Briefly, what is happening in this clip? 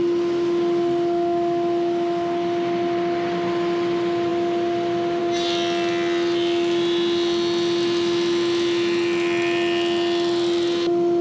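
Planer-thicknesser running with a loud, steady hum, planing oak frame stock to thickness.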